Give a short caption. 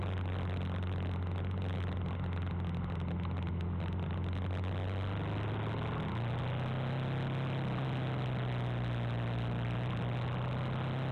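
Honda Africa Twin's V-twin engine running steadily under way.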